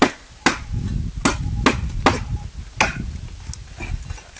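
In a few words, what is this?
chopping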